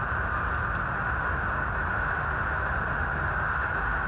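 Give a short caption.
Steady rushing noise with a low rumble, from fire trucks running and spraying water onto a burning airliner.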